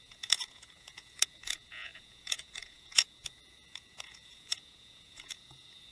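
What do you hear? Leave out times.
Irregular sharp clicks and knocks, some in quick clusters, picked up through an underwater camera's waterproof housing as the camera and bucktail rig bounce along the sea bottom. A faint steady high whine runs underneath.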